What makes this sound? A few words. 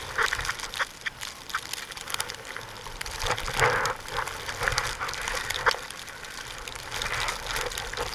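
skis in snow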